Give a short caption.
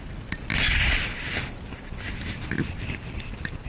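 Fabric of a fishing jacket rubbing and scraping against a chest-mounted camera.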